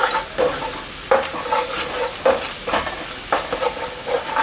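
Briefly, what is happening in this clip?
Wooden spatula stirring sliced onions, green chillies and curry leaves frying in oil in a non-stick pan, with a soft sizzle under irregular scrapes and knocks of the spatula against the pan.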